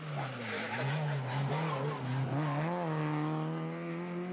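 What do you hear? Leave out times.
Renault Clio RS N3 rally cars at speed on a tarmac stage: the engine revs up and drops back again and again through gear changes and braking for corners, with some tyre squeal.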